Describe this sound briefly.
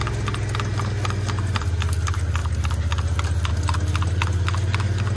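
Paso fino gelding's hooves striking pavement in its smooth, even four-beat gait: a rapid, steady patter of hoofbeats. Under it runs a loud, steady low rumble.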